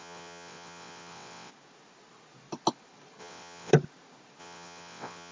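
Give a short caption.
Computer mouse and keyboard clicks.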